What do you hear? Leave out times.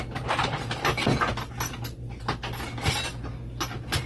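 Rummaging through small metal spare parts: irregular clinks, rattles and knocks.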